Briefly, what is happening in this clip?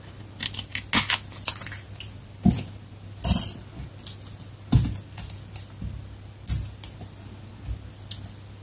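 Scissors snipping small pieces from a sheet of foam adhesive squares (Stampin' Dimensionals): a dozen or so short, sharp, faint snips and clicks at irregular intervals, with light handling of the sheet.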